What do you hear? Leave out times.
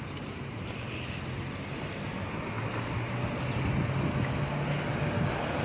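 Car engine humming steadily as a car moves slowly past close by, over the noise of street traffic.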